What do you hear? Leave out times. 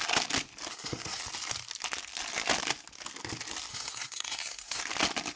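Crinkling and rustling of foil trading-card pack wrappers being handled and opened by hand.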